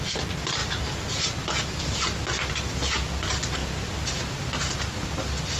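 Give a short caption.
Pokémon trading cards being flipped through and laid down one at a time on a playmat.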